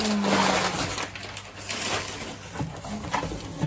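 Rustling of a wrapped gift bag and cardboard being handled, with scattered light knocks from the box; a short falling vocal sound opens it.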